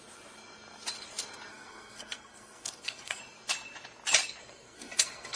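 Footsteps outdoors: a series of irregular sharp snaps and clicks, the loudest nearly four and a half seconds in, over a faint low hum that fades out about two and a half seconds in.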